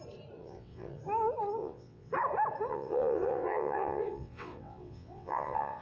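A goat bleating: a short wavering bleat about one and a half seconds in, then a longer quavering bleat of about two seconds, and another starting near the end.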